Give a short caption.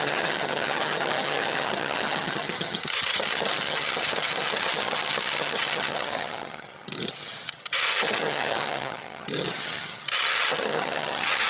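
Aerial fireworks display: a dense barrage of shell bursts and crackling.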